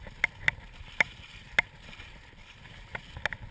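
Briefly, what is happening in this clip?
Mountain bike riding over a wet, muddy, slushy trail.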